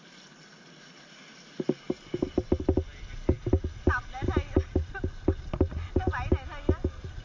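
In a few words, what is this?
water splashing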